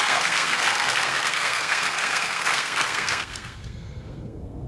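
Audience applauding, cut off abruptly about three and a half seconds in, leaving a low rumble.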